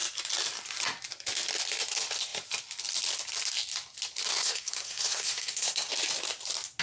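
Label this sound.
plastic bag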